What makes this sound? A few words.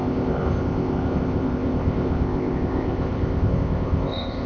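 vehicle engine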